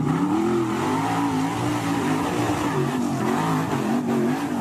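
Off-road buggy's engine revving high, its pitch rising and falling over and over as the spinning tyres fight for grip on a steep dirt climb.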